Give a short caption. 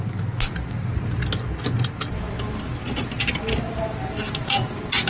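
Small metal tools and wires being handled while a radio's circuit board is rewired: scattered sharp clicks and snips from pliers against wires and components.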